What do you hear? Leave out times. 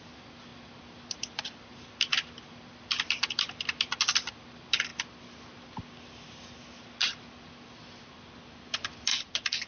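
Computer keyboard typing.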